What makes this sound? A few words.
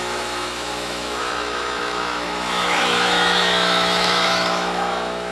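espresso machine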